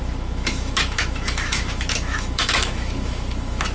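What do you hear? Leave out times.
Scattered light clicks and taps, irregular and a few at a time, over a steady low electrical hum.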